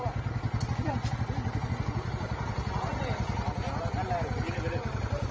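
Motorcycle engine running at low revs with a fast, even pulse, with men talking over it.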